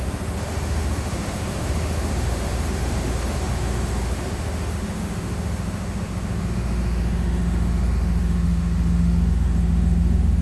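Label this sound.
car engine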